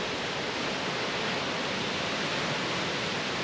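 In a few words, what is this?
waterfall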